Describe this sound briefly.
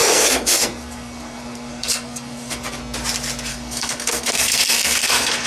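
Masking paper crinkling and rustling as it is handled and pressed down over a surface, with masking tape being pulled and torn.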